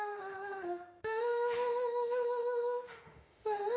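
A voice singing long held notes, three in a row. The first is slightly wavering. After about a second comes a higher, steady note lasting nearly two seconds. Near the end a shorter note wobbles.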